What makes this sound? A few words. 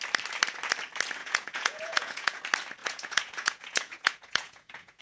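applause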